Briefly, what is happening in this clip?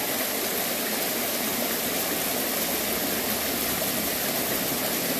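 Steady rush of a shallow river flowing over rocks.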